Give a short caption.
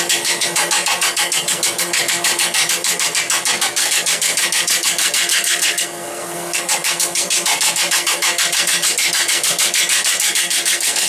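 Wood lathe turning a walnut log between centres while a gouge roughs it down: a rapid, even rattle of the tool biting the still-uneven blank with each turn, over the lathe's steady motor hum.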